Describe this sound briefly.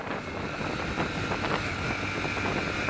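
Yamaha 150cc motorcycle engine running steadily at road speed, heard from the bike with wind noise on the microphone.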